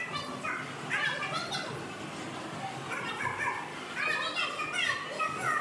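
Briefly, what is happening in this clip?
High-pitched voices talking and calling over one another throughout, like children playing.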